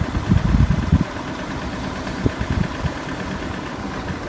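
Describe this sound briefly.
Road vehicles idling while they wait at a closed level crossing, a low steady engine hum.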